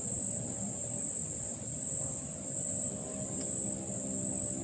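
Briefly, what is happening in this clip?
Steady high-pitched chorus of insects chirring in the grass, running without a break, over a fainter wavering lower tone.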